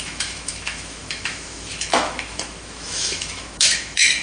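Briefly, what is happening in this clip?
Small sharp clicks and taps of an e-liquid dropper bottle and a metal dripping atomizer being handled and its drip tip refitted.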